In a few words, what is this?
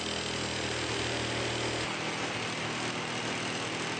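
jigsaw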